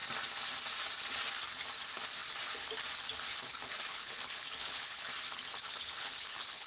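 Canned tuna flakes frying in hot oil in a nonstick wok, a steady high sizzling hiss, while a wooden spatula stirs and pushes them around with faint scraping taps. The tuna is being toasted in the oil.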